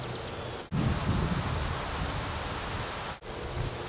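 Steady, high-pitched drone of insects in summer grass, breaking off for an instant twice, with a low wind rumble on the microphone in the middle stretch.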